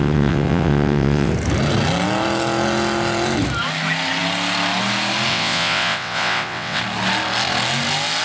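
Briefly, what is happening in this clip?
Mud-truck engines revving hard.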